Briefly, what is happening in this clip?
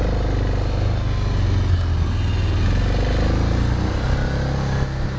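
Arctic Cat ATV engine idling with an even throb.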